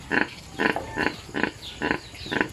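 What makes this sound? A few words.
pig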